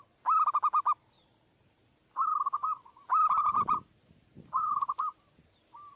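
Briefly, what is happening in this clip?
Zebra dove (perkutut) cooing: short rolling calls of a few quick notes.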